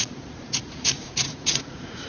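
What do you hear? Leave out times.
Copper pennies from an opened roll clicking against one another as a fingertip works down the row, tipping them over one by one on a coin mat: about a dozen light, irregular clicks.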